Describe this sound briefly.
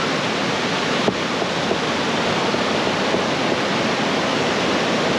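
Small surf waves breaking and washing up a sandy beach, a steady rushing noise with no letup.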